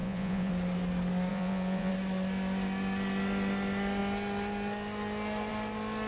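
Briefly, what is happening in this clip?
A Fiat 124 CC Coupe race car's twin-cam four-cylinder engine at full throttle, heard from inside the cabin. The note climbs steadily through each gear.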